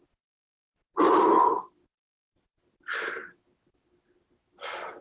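A heavy breath out through the mouth, a sigh-like exhale of effort during a dumbbell deadlift, about a second in. Two much fainter breaths follow later.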